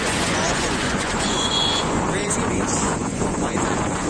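Wind rushing over a phone microphone on a moving motor scooter or motorcycle, a steady loud roar of noise with road traffic underneath.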